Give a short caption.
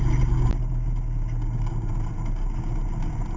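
Harley-Davidson Fat Bob's V-twin engine running at highway speed, with wind noise on a handlebar-mounted camera.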